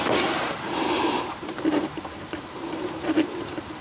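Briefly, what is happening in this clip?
Pens scratching on paper against a hard desk as two people write, with scattered sharp clicks and taps.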